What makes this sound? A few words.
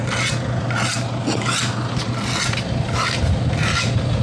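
footsteps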